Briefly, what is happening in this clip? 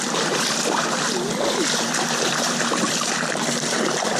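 Shallow water splashing and sloshing around the legs of people wading through it, many small splashes following one another with each stride.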